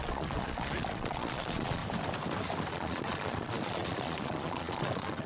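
Hooves of several horses beating quickly and unevenly on a dirt road, a rapid run of overlapping clip-clops.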